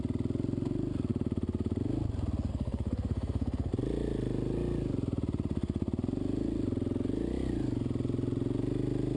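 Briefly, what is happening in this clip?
Dirt bike engine running steadily at low revs, its pitch rising and falling again and again with the throttle.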